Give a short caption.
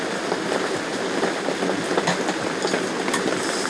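Heavy rain falling steadily on the fabric of an inflatable air shelter tent, heard from inside as a dense, unbroken patter.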